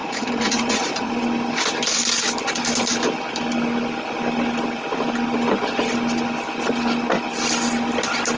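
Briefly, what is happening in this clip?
Masking tape being handled on a plastic bumper cover: scattered crackles and rips as strips are pulled and pressed down.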